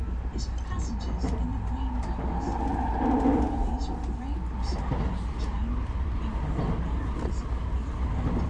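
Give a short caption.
Inside a Shinkansen bullet train carriage on the move: a steady low rumble of the train running.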